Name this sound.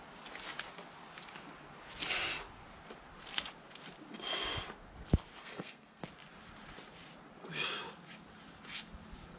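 breathing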